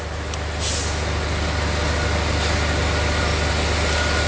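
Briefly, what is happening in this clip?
Container freight train wagons rolling past at close range, wheels rumbling over the rails with scattered high-pitched squeals.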